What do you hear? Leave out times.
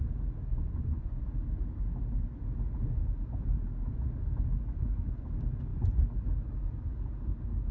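Road and drivetrain noise heard inside the cabin of a 2012 Nissan Sentra 2.0 driving at around 30 to 35 mph: a steady low rumble with bumps.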